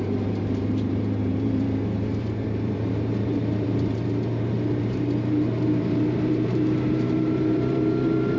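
Supercharged Toyota 3RZ four-cylinder engine pulling under light load in gear, its pitch climbing slowly as the truck gains speed.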